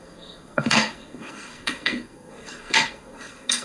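Plywood pusher blocks of a shop-made gravity edge clamp, swinging on bolted metal linkages, worked up and down by hand: about four sharp wooden knocks and clicks, roughly one a second, as the mechanism closes and opens.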